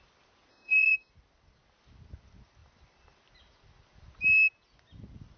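Wooden quail call (pio de codorniz) blown twice: two short, clear whistled notes of steady pitch, about three and a half seconds apart, imitating a quail.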